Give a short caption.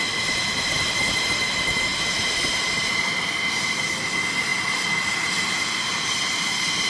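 F-16C Block 52 Fighting Falcon's turbofan engine idling at taxi power: a steady high-pitched jet whine over a rushing roar.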